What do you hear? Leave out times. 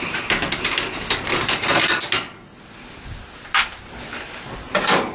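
Close handling noise at a sheet-metal cabinet.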